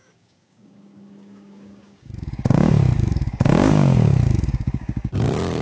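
Motorcycle engine revved hard several times, its pitch sweeping up and falling back with each blip. Before it, about two seconds in, a fainter steady low hum.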